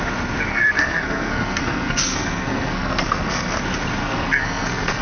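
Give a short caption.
Fire truck engines and pumps running with a steady, loud rumble and hum, with a few sharp knocks and faint distant voices over it.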